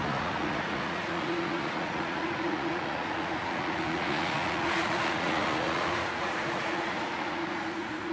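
Boeing 787-8 Dreamliner's GE GEnx-1B turbofans running at low taxi power: a steady jet hiss with a constant hum, swelling briefly about four and a half seconds in.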